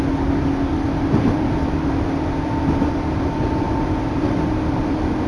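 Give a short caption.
Electric commuter train running at steady speed, heard from inside the carriage: continuous rumble and rail noise under a steady hum that holds its pitch.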